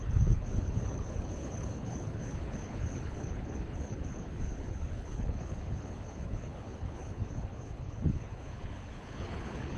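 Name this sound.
cricket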